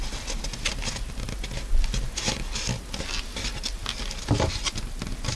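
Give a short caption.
Folded cardstock box handled on a work mat: fingers rub and press along its paper sides with soft rustling and scraping.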